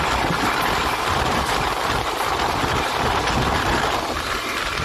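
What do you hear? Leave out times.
Express passenger train running at speed, heard on board: a steady noise of wheels rolling on the rails.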